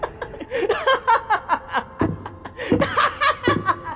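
A man laughing in a run of short, repeated chuckling bursts that swell into two louder spells, a villain's mocking laugh performed by a dubbing voice actor.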